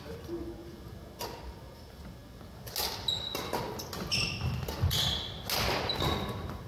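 Badminton rally: rackets smacking the shuttlecock about six times, with sneakers squeaking on the wooden court between hits. The hits come faster and louder in the second half.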